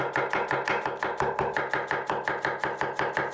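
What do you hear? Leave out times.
Kitchen knife shredding cabbage on a wooden cutting board.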